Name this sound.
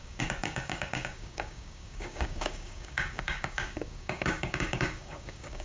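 fingernail tapping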